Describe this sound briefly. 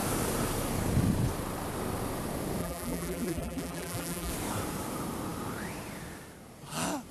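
Heavy wind rushing over the microphone of a camera held out from a paramotor in flight, with the paramotor's engine and propeller running faintly underneath as a steady tone.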